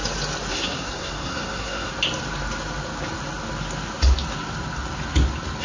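Langoș dough deep-frying in a pan of very hot oil: a steady sizzle with occasional sharp pops. A few dull thumps come in the second half.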